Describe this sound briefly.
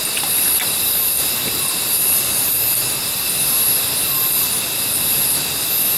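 Night insects, crickets among them, chirping in a steady high-pitched chorus over a faint hiss.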